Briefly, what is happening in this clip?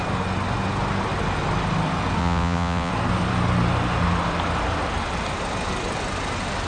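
Steady motor-vehicle noise.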